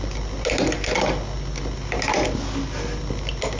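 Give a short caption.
Light, irregular clicks and taps of a hand transfer tool against the metal needles of a single-bed knitting machine as stitches are lifted off the needles one by one for a decrease.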